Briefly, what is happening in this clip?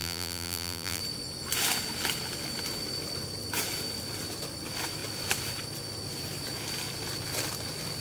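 Footsteps and rustling through dry leaf litter and undergrowth, coming as irregular brushes and steps. A steady high-pitched insect call carries on underneath.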